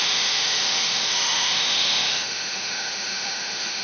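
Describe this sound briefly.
Belt grinder running, its abrasive belt grinding the steel blank of a chef's knife to shape.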